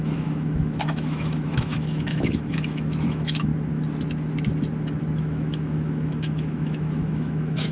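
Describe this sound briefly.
Light metallic clicks and taps of small hand tools, screws and parts being handled while the chassis plate of an RC buggy is unscrewed with a hex driver. The clicks come in scattered clusters over a steady low hum.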